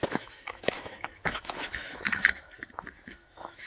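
Footsteps on a dirt and stone path: short, irregular steps, a few a second.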